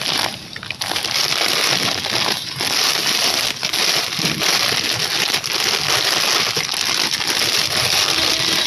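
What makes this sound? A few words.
plastic bag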